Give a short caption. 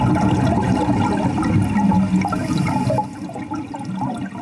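Scuba diver breathing underwater: a hiss from the regulator on the inhale.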